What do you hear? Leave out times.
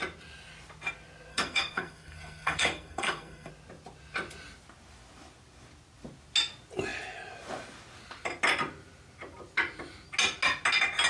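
A hand wrench snugging down the steel cylinder base nuts on a Caterpillar Sixty engine: irregular metal clinks and clicks of the wrench on the nuts and block, sometimes in quick runs.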